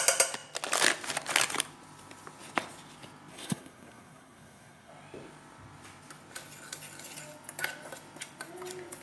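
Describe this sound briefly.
Packet of crème pâtissière powder crinkling and rustling as it is opened and emptied into a stainless steel saucepan, in several bursts.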